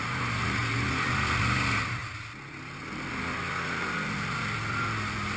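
Quad bike (ATV) engine running under load as it pushes through a muddy creek, with water and mud splashing around the wheels. The engine sound dips briefly about halfway through, then picks up again.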